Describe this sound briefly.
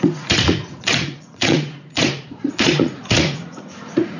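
Pneumatic nail gun firing nails into a wooden frame.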